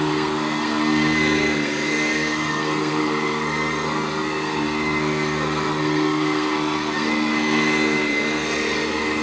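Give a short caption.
Sanitaire SC889A commercial upright vacuum cleaner running steadily on carpet, a constant motor whine with a high tone over a rushing hiss, swelling slightly now and then as it is pushed across the floor.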